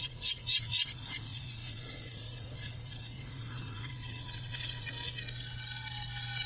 bubbles stereo 02
a sound created from bubbles of sparkling wine
dźwięk stworzony z bąbelków musującego wina
sound, experiment, effect, wine-glass, design, sparkling, soundscape, ambience, wine, bubbles, sound-design, sci-fi, atmospheric, atmosphere, experimental, ambient